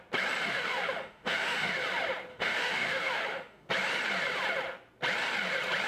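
Cuisinart food processor pulsing, its blade spinning through Oreo crumbs and melted butter to mix them into a crust. The motor runs in bursts about a second long with a brief break between each, about six pulses in a row.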